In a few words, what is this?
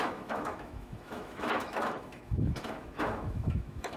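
metal roofing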